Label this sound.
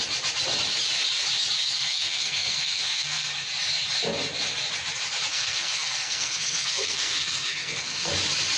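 bird flock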